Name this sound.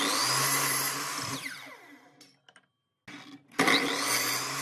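miter saw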